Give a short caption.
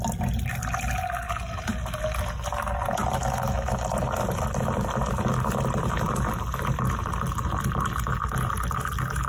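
Hot coffee poured in a steady stream from an insulated coffee press into an enamel camp mug, splashing as the mug fills.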